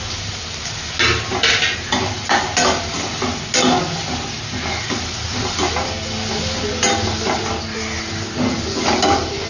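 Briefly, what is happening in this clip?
Metal spatula scraping and knocking irregularly against a stainless steel kadai while stirring chopped onions and tomatoes as they fry, over a faint sizzle.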